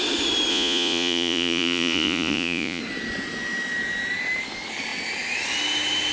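90 mm electric ducted fan whining at high throttle. Its pitch steps down about two and a half seconds in, holds, then spools back up about five and a half seconds in.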